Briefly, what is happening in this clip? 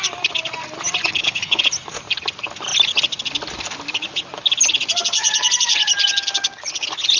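Flock of budgerigars chattering and warbling.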